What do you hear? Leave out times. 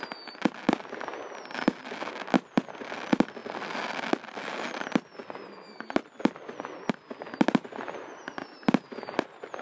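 Fireworks display going off: a rapid run of sharp bangs over continuous crackling.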